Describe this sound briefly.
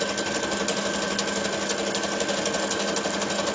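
Electric sewing machine stitching through burlap, running at a steady speed with a fast, even stitching rhythm over a motor hum.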